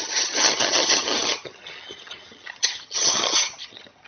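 A person slurping spicy stir-fried instant noodles close to the microphone: one long slurp lasting about a second and a half, then a shorter slurp about three seconds in.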